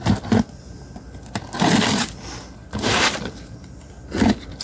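Cardboard box being cut open with a box cutter: several short rasping strokes as the packing tape is slit, with knocks and scrapes as the box is handled and turned.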